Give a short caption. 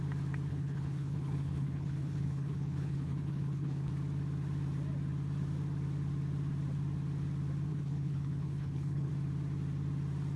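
Motorboat engine running steadily at towing speed, a constant low drone that holds the same pitch and level throughout.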